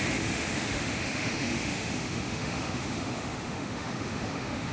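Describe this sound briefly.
Indian Ocean surf on a sand beach.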